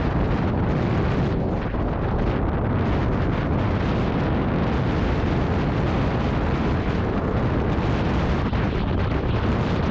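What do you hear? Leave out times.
Loud, steady wind noise buffeting a GoPro's microphone, caused by riding an electric scooter at speed.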